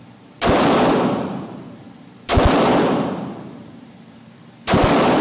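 Three pistol shots about two seconds apart, each sharp report followed by a long echo that fades over about a second off the concrete walls of an indoor range.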